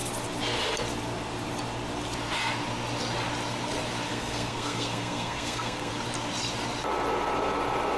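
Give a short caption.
Pastry cream cooking in a saucepan on an induction cooktop, stirred with a silicone spatula: soft liquid stirring and a few light taps against the pan over a steady low hum.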